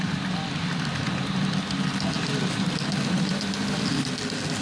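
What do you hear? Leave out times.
Model freight train of double-stack container wagons rolling past on the track.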